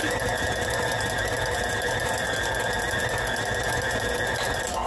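Electric stand mixer running steadily, its motor whining at a constant pitch as the beater churns a thick flour dough in a stainless steel bowl. The motor is switched off near the end and the sound cuts out.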